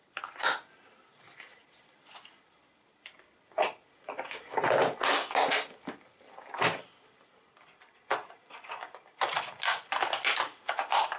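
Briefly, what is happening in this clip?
Plastic storage boxes and pastel containers being picked up and moved on a tabletop: irregular clacks, knocks and rustling.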